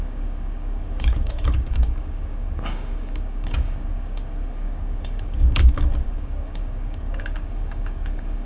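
Computer keyboard keystrokes, clicking in small scattered clusters with pauses between them, over a steady low hum.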